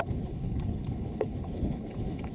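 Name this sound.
bicycle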